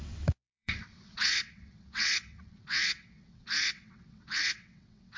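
A duck quacking six times in an even, steady rhythm, one short quack about every 0.8 seconds.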